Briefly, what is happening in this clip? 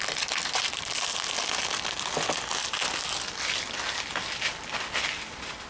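Clear plastic shrink-wrap being peeled and crumpled off a Blu-ray case by hand.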